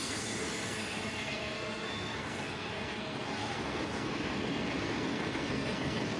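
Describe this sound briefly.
Fully loaded autorack freight cars rolling past at close range: a steady rumble of steel wheels on rail, with brief high wheel squeals a couple of times.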